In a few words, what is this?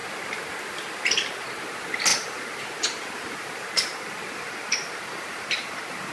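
puppy play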